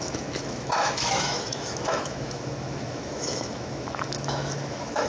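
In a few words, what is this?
noodle slurping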